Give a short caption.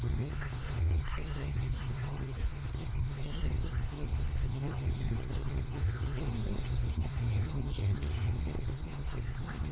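Night insects chirring as a steady, high-pitched chorus over a low rumble.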